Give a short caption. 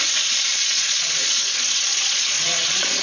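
Hilsa fish steaks frying in hot oil in an aluminium kadai: a steady sizzle, with a spatula scraping and turning the pieces in the pan.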